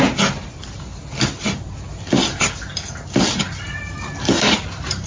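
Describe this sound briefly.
A meat cleaver chopping through fried beef liver onto a wooden cutting board, about eight uneven knocks.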